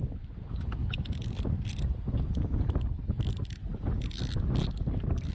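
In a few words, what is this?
wind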